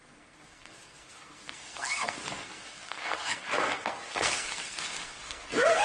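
Tent door zip being pulled shut in several separate strokes, each a rasping sweep whose pitch rises and then falls; the longest and loudest stroke comes near the end. A sharp click about three and a half seconds in.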